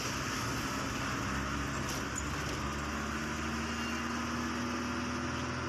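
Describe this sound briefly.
Car engine and road noise heard from inside the cabin while driving.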